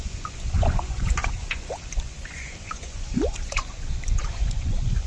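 Water splashing and dripping as live carp are handled and move about in water: scattered small splashes and drips, two of them with a short rising plink, over a low rumble.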